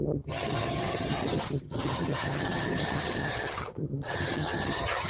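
Cordless battery pressure washer spraying water, with the hiss of the jet and a faint steady pump whine, in three bursts broken by brief trigger releases. It stops near the end.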